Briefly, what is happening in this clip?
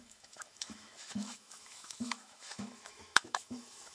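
Hand-work noises under a kitchen sink as the washer and mounting nut are fitted and tightened onto a faucet shank.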